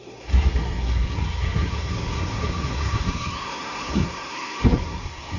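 Liquid-fuel burner of a tilting-hearth melting furnace starting up: about half a second in, a loud, steady rumble with a whine sets in as the burner fires, and a couple of low thumps follow near the end.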